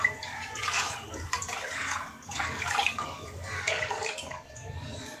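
Buttermilk pouring and splashing as a small steel mixer jar of ground spice paste is rinsed out by hand into a large pot of buttermilk, in irregular splashes that thin out near the end.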